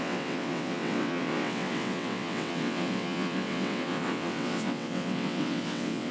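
Steady road and wind noise inside a moving car travelling along a highway, a continuous low rumble.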